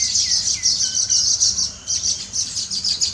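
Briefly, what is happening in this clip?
Small birds chirping and twittering rapidly and continuously in high, dense runs of notes.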